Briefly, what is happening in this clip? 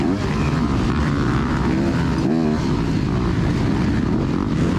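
Racing motorcycle engines running hard, their pitch rising and falling again and again as the bikes rev, accelerate and pass.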